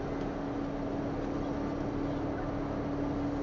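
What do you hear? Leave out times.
Steady engine and road noise heard inside a moving tour coach.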